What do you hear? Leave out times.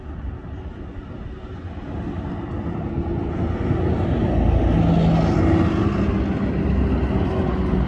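City transit buses driving past in street traffic.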